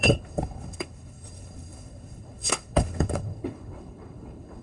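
A utensil knocking and clinking against a frying pan and a ceramic plate as stir-fried spinach and bean sprouts are scraped out and served. The strikes come in two short clusters, one at the start and one about two and a half seconds in, and one clink rings briefly.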